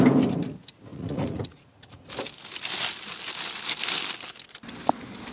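Plastic grocery bags rustling and crinkling as they are grabbed and lifted from a van floor, from about two seconds in until near the end. A low rumble dies away in the first second, and a short sharp sound comes just after five seconds.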